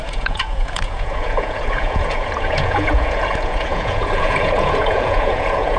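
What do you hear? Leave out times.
Muffled water heard from a camera held underwater in a swimming pool: a steady gurgling wash stirred by swimmers.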